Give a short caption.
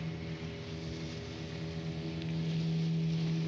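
A passenger boat's engine running steadily under way, a constant drone, with the rush of water and wind over it.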